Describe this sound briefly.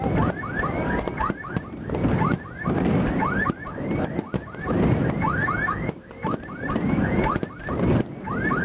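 Aerial fireworks display: shells bursting in quick succession, with dense runs of shrill, rapidly repeating pitch sweeps over the bangs.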